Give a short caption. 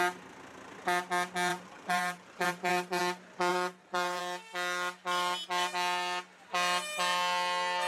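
Vehicle horns honking in many short blasts at several pitches, from the tractors in the parade.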